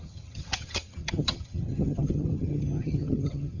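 Aluminium telescopic ladder being handled: a series of sharp metallic clicks and clacks in the first second and a half, then a low rumbling of handling and knocking against the ladder's tubes.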